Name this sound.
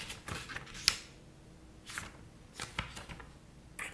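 book pages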